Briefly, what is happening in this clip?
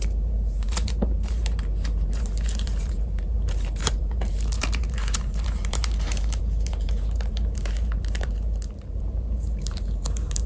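Hands handling and leafing through the papers and cards of a handmade junk-journal file, giving light rustling, crinkling and small crisp taps of paper. A steady low hum runs underneath.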